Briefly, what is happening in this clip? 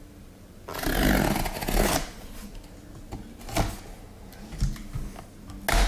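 A sealed cardboard shipping case of Panini card boxes being opened by hand.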